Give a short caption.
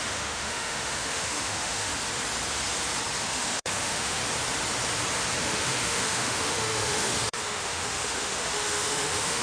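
Steady hiss of freeway traffic on rain-soaked lanes: tyres spraying water, with rain falling.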